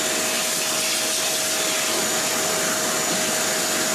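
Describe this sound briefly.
Parkside PNTC 1500 C4 wet and dry vacuum cleaner running steadily at full power: a constant rush of air through the hose with a steady whine from the motor, as the nozzle sucks up debris from wooden decking.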